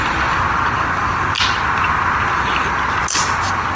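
Close-miked chewing of crispy fried chicken, with two sharp crunches, one about one and a half seconds in and one a little past three seconds, over a steady hiss.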